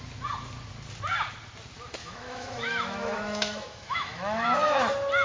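Several cattle mooing and bawling, their calls overlapping at different pitches, rising to the loudest, most crowded calling about four and a half seconds in.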